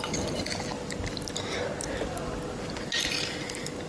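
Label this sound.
fork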